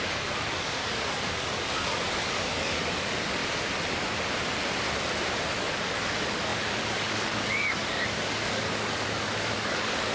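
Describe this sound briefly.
Steady rushing noise of surf along the beach.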